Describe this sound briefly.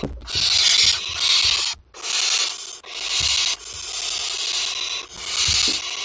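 Barn owl chicks giving their hissing begging calls.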